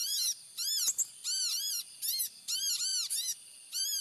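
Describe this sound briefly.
Brown-throated sunbird lure calls.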